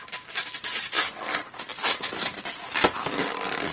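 Latex twisting balloons rubbing and scraping against each other and against the fingers as a strip of balloon is wrapped around a twist and tied, in a run of short scrapes with one sharp snap about three seconds in.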